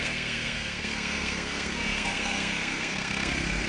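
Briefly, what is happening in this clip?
Go-kart engine running hard, heard from the driver's seat.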